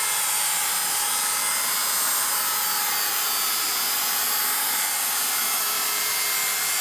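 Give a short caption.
Electric rotary polisher with a twisted wool mop, compounding a sanded GRP gelcoat panel.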